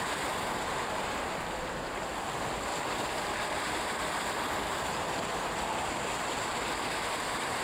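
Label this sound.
waves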